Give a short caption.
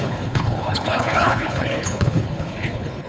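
A volleyball rally on an indoor hardwood court. Sharp ball contacts ring out in the large hall, a few times across the stretch, with short high squeaks from shoes on the floor.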